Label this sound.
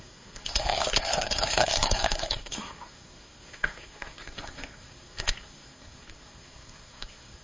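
pouring water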